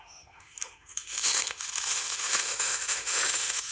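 Plastic sheeting crinkling and crackling as a hand pulls it aside, starting about a second in and going on to the end.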